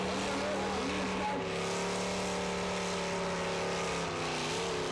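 Holden VH Commodore doing a burnout: the engine is held at high revs at a steady, slightly wavering pitch over the loud hiss of the spinning, smoking rear tyre.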